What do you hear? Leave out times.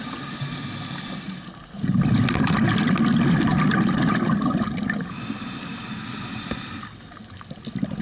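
Scuba diver's breathing underwater.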